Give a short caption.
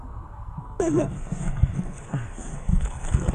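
River water heard through a camera held underwater: muffled rushing and bubbling.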